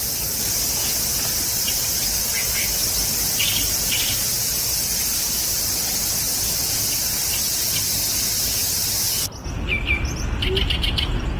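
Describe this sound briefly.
Steady, high-pitched chorus of insects in summer woodland.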